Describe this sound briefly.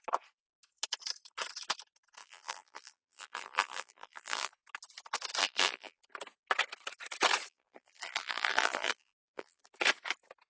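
Black plastic wrapping and packing tape being cut and pulled off a large cardboard box, the plastic rustling and tearing in irregular bursts.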